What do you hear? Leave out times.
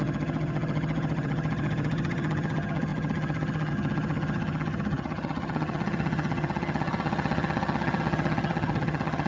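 Two-wheel walking tractor's single-cylinder diesel engine running steadily while pulling a loaded cart.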